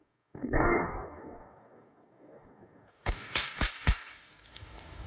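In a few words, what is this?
rifle shot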